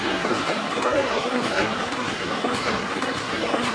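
Automatic milk-powder pouch packing machine running: a steady loud mechanical clatter with many rapid clicks.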